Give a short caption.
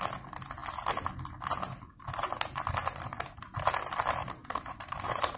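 A plastic 3x3 Rubik's cube being scrambled by hand: its faces turned in quick succession, making a faint, irregular stream of plastic clicks and rattles with a few brief pauses.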